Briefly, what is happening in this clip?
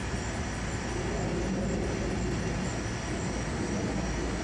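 Distant jet airliner, a Boeing 737-700 with CFM56-7B turbofans on approach, giving a steady low rumble as it passes overhead.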